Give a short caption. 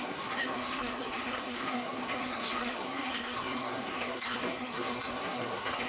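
Electric stand mixer running steadily, its whisk attachment whipping egg whites, with an even motor hum.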